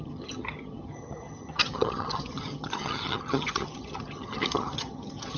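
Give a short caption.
A person eating pesto fusilli straight off a plate with no hands: close-up wet chewing and biting, with many small clicks and smacks of lips and teeth.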